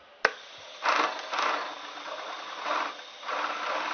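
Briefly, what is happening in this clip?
Global 63900CH single-needle cylinder-bed lockstitch industrial sewing machine stitching denim. A faint hum.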